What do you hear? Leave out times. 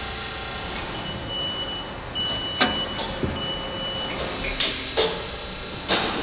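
Factory floor noise: a steady machine hum with several fixed tones.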